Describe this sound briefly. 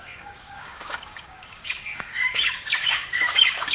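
Hand-milking.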